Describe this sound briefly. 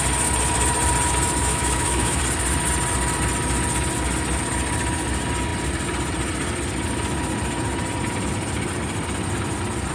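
Paccar MX-13 inline-six diesel of a 2019 Peterbilt 389 day cab idling steadily.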